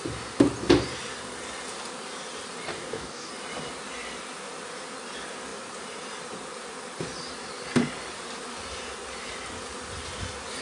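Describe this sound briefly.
Honeybees buzzing steadily as they fly in numbers around an opened, disturbed hive.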